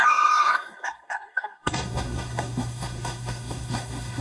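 A woman's high, squealing laugh that rises in pitch and breaks off under a second in, followed by a few short laughs. After that comes a quieter steady low hum with faint scattered clicks.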